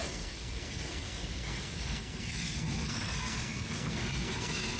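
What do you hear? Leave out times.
A car running.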